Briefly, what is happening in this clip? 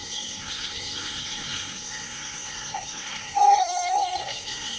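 Forest ambience.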